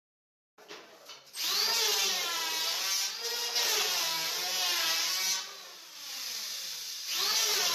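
Electric hand planer starting about half a second in and running along the edge of a wooden door, its motor pitch wavering as it cuts. It eases off for a moment past the middle, then speeds up and cuts again.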